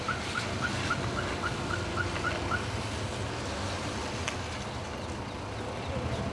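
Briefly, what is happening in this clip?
Steady rumble of road traffic.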